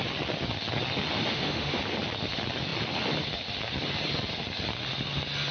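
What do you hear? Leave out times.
Petrol chainsaw running under load as it cuts into a solid trembesi (rain tree) wood slab, its engine note rising and falling slightly as the bar is worked through the wood.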